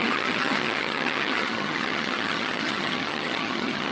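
Marquis Epic hot tub jets running with both jet pumps on, the water churning and bubbling in a steady rush.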